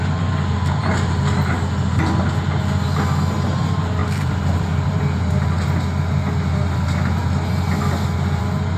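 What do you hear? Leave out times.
Hitachi Zaxis 200 excavator's diesel engine running with a steady low drone and a faint whine above it while its log grapple loads rubberwood logs onto a lorry.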